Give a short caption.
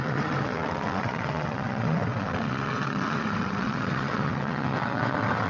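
Demolition derby trucks' engines running and revving hard, the pitch rising and falling again and again as several trucks accelerate and ram.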